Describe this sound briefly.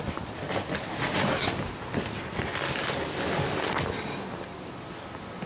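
Scissors slitting the packing tape along a cardboard box's seam, with scattered short clicks and scrapes of tape and cardboard being handled.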